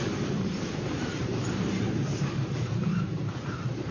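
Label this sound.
freight train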